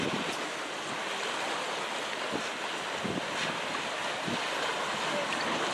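Steady wind on the microphone over the rush of choppy water, with a few soft low thumps.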